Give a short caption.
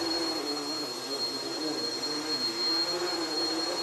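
Bagless upright vacuum cleaner running over a rug, its motor tone rising and falling slightly as it moves, with a thin steady high whine above it.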